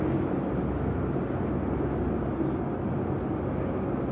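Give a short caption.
Train running below: a steady rumble with a low, droning engine hum.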